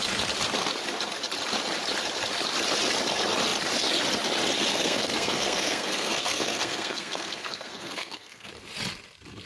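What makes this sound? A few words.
skis on snow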